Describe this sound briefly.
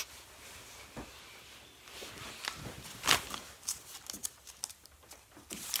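Close rustling and handling noise.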